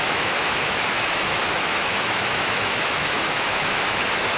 Barrage de Thurins - bas
Barrage de Thurins
Au pied du barrage
Thurins, France, 7 November 2010, ~17:00